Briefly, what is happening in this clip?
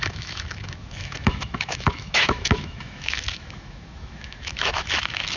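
A basketball bouncing on an asphalt court as a player dribbles.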